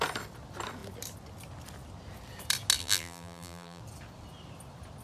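Metal clinking: a few sharp clicks about a third of half a second in, then a louder group of three quick clinks around two and a half seconds in.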